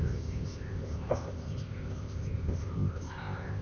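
Marker pen writing on a whiteboard: faint, uneven scratching strokes, with a light tap about a second in.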